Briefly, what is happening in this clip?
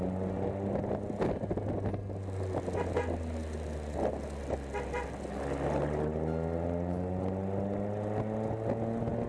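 A motor vehicle engine revving and accelerating loudly, its pitch climbing and dropping repeatedly as if shifting up through gears.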